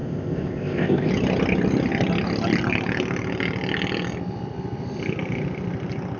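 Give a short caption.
City road traffic: a steady hum of passing motorcycles, motor rickshaws and vans.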